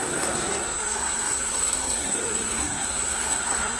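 Steady low hum with a thin, high-pitched whine above it and a few faint ticks.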